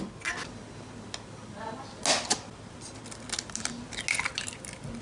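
A second egg being cracked: one sharp knock of the shell a little over one and a half seconds in, then faint crackling clicks as the shell is broken open and pulled apart over the bowl.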